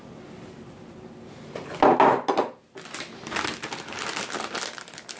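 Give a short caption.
A spoon clinking and scraping against glass baking dishes as sauce is spread.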